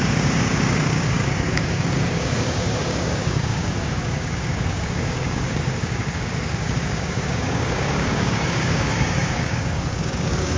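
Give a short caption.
Steady low rumble of distant road traffic, with a faint hiss over it.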